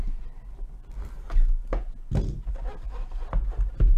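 A cardboard product box handled and opened by gloved hands, with its inner box slid out: irregular rustling, scraping and a few light knocks, with low handling bumps.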